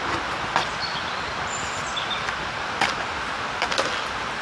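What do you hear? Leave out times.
Woodland ambience: a steady background hiss with scattered sharp snaps and knocks, typical of dry sticks and twigs being handled and broken, and a few brief high chirps.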